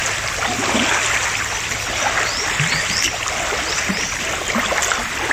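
Small waves lapping on a sandy shoreline, a faint steady wash of water. From about halfway through, short high chirps come every half second or so.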